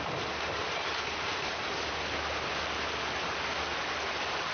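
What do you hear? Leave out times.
Diesel-hauled passenger train crossing a short steel deck bridge.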